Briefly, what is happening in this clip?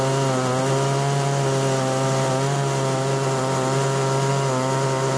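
Stihl MS660 two-stroke chainsaw cutting through a redgum barrel-top slab, running steadily at full throttle under load.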